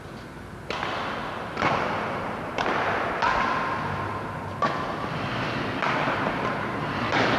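Badminton rackets striking a shuttlecock in a rally, about seven sharp cracks roughly a second apart, each with a short echo off the hall, the loudest from the near-court players.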